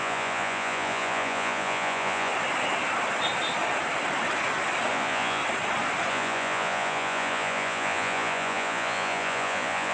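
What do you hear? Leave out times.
Floodwater rushing in a fast torrent across a street, a steady, unbroken rushing. A few faint, brief high chirps sound now and then over it.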